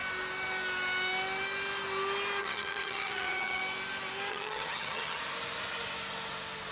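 High-speed handheld power tool cutting and shaping wood: a steady motor whine that sags and rises a little in pitch as it bites, over a rough hiss of cutting.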